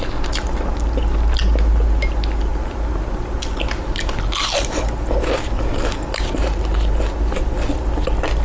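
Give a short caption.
Close-up crunching and chewing of crispy fried food, with many short crackly bites at an irregular pace, over a low constant hum.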